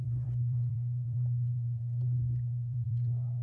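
A steady low hum, the loudest thing heard, with faint soft crackles and rustles from wet pink play sand being squeezed and kneaded in the hands.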